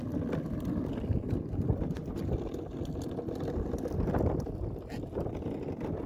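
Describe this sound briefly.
Hard plastic wheels of a toddler's push car rolling over asphalt: a steady rattling rumble full of small clicks.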